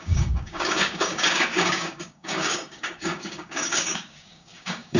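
Small metal parts clinking and rattling as they are rummaged through and handled, with one sharp knock near the end.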